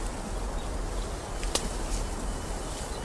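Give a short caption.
Rustling of bamboo leaves and stems, with occasional sharp snaps and cracks, as people move on foot through a dense bamboo thicket over a steady background hiss.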